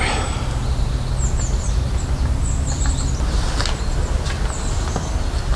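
Forest ambience with a small bird calling in a run of short, high, falling chirps from about one and a half to three and a half seconds in, over a low rumble, and a sharp knock about three and a half seconds in.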